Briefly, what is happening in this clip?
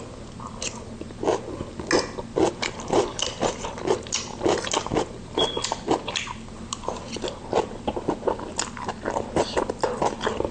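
Close-miked chewing of spicy instant noodles and momo chili: wet smacks and small crunches in irregular short bursts.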